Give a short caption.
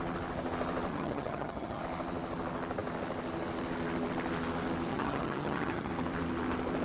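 Light two-blade helicopter hovering low over the snow, its engine and rotor sound steady.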